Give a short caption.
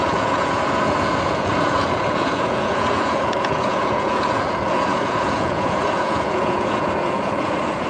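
Electric dirt bike ridden over a dirt trail: the motor's whine rising and falling with speed over the rumble of the tyres on dirt.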